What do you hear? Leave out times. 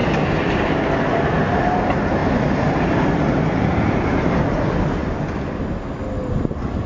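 A pair of coupled Tatra T3SUCS trams passes close by, a loud steady rolling rumble with a faint whine that rises and falls.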